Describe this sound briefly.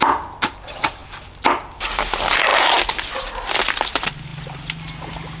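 A cleaver chopping leafy greens on a board.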